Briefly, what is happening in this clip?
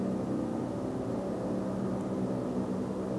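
A low, steady droning hum of several layered tones, wavering slightly in pitch. It is the unexplained 'strange hum from the sky', and no planes or helicopters are in sight.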